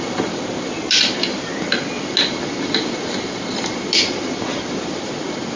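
Several sharp, isolated clicks and light knocks of hard parts being handled while setting up an Edge Pro Apex knife sharpener, the loudest about half a second in and about three and a half seconds in.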